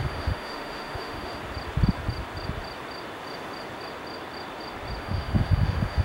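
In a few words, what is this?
insect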